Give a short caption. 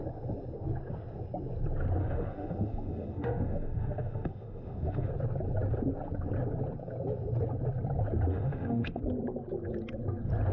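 Underwater rumble and gurgle of a diver's breathing bubbles, going on steadily, with a few sharp clicks now and then.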